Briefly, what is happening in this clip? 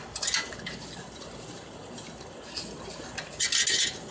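Metal hand tools, a socket wrench and extension, clinking and scraping against engine parts in irregular bursts of sharp clicks and rattles.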